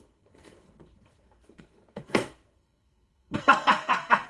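Soft rustling and handling of cardboard packaging as a boxed vinyl figure is drawn out of a cardboard shipping box, with a short sharp sound about halfway through. Near the end a man bursts into loud, rapid laughter.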